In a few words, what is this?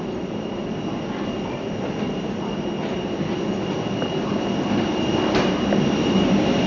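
machinery hum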